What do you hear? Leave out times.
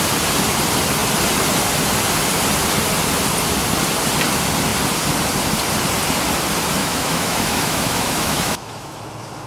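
Water gushing from a sheared fire hydrant and cascading over a low wall, a loud steady rush.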